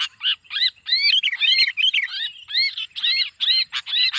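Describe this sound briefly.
Sooty-headed bulbul screaming in distress while held in the hand.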